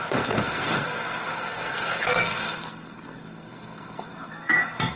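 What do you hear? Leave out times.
Tomatoes and broth going into an enameled Dutch oven with a steady hiss and a few soft knocks as they land.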